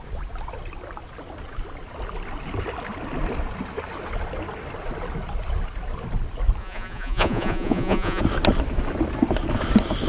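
Choppy water slapping and splashing against a canoe's hull as it is paddled into the wind, with small ticks of water. About seven seconds in, this cuts abruptly to a louder mix of rustling and knocks.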